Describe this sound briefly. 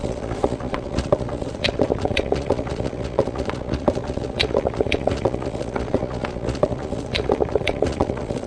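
Improvised experimental foley: a dense, irregular stream of sharp clicks and taps, some louder and brighter than others, over a low sustained drone.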